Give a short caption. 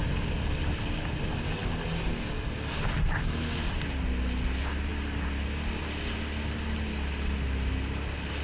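Sea-Doo jet ski's engine running under way, its pitch wavering up and down with the throttle, mixed with wind rushing over the microphone and water spray.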